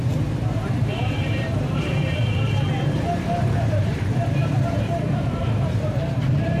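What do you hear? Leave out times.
Dense chatter of a packed street-market crowd, many voices overlapping without a break.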